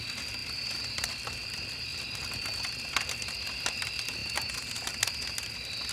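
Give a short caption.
Wood campfire crackling, with frequent sharp pops scattered irregularly throughout, over a steady high-pitched background tone.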